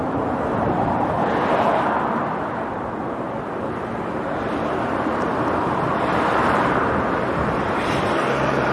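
Road traffic passing, a steady rushing noise that swells and fades several times, with wind on the microphone.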